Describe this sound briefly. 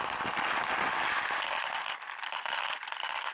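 Plastic bag of dry cat food crinkling as it is handled.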